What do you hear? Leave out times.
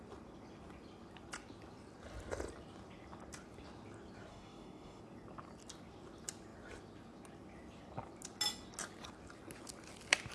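A person eating close to the microphone: crisp bites and crunches of fresh lettuce leaves with chewing, scattered irregularly throughout.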